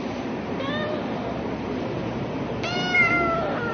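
A domestic cat meowing twice: a short, faint meow about half a second in, then a longer, louder meow near the end.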